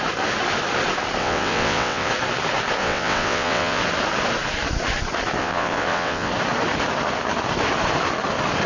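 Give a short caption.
A long string of firecrackers going off in a continuous rapid crackle, starting suddenly.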